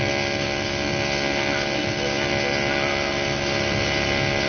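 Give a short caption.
AC TIG welding arc on aluminium, burning steadily with an even buzzing hum while the bead is run and filler rod is fed in.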